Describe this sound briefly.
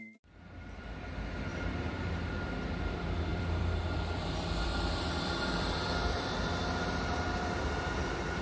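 Steady low rumble of steelworks and road traffic noise, with a heavy tanker truck passing on the road below.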